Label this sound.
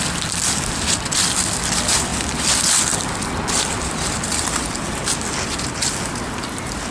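footsteps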